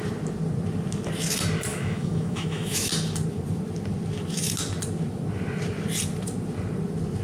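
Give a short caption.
Scissors snipping through an angora rabbit's thick wool: about a dozen short, sharp snips at irregular intervals, several in quick pairs, over a steady low hum.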